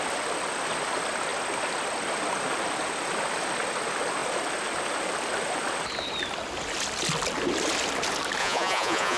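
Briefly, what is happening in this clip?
Shallow stream running steadily over stones.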